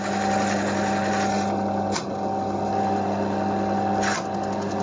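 Wood lathe running with a steady motor hum while a turning tool cuts a spinning spindle blank, broken by sharp knocks about two seconds in and again about four seconds in: the tool catching and digging into the wood. Another knock comes at the very end.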